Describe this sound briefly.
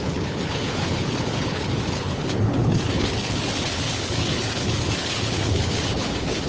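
Heavy downpour beating on a car's windshield and roof, heard from inside the moving car. Under it runs a steady low rumble from the car on the wet road.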